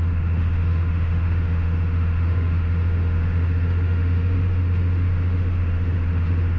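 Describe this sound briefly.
Farm tractor engine running steadily while pulling a planter.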